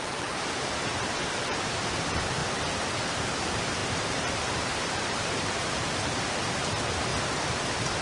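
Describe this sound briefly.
Steady rain falling, a dense even hiss.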